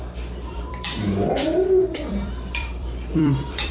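Spoons clinking lightly against bowls while eating fruit. About a second in comes a drawn-out 'mmm' of enjoyment that rises and falls in pitch, and a short 'mm' near the end.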